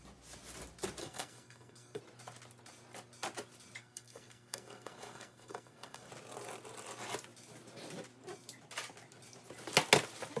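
Scissors slitting packing tape along the seam of a large cardboard box: irregular scratchy clicks and scrapes of the blade on tape and cardboard. A sharper knock comes near the end.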